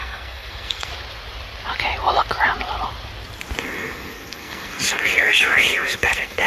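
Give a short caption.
Hushed whispering in three short spells.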